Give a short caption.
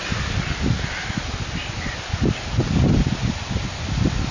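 Handling noise from a handheld camera being moved.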